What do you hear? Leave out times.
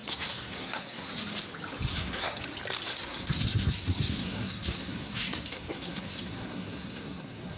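Water trickling and sloshing in a small ditch. Scattered clicks and rubbing run through it.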